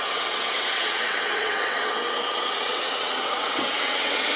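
Airbus A321 airliner's jet engines running with a steady whooshing hiss and a faint whine as it rolls on the runway. Near the end the whine starts to rise and the sound swells as the engines spool up.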